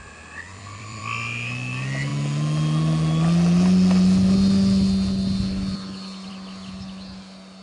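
Electric motor and propeller of a Seagull Gee Bee Model Z scale RC plane opening up for takeoff. The whine rises in pitch and loudness over about four seconds, then holds steady in pitch and fades as the plane lifts off and climbs away.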